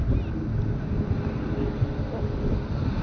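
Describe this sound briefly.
Wind buffeting a GoPro's microphone in a low, uneven rumble, over the wash of surf on the beach.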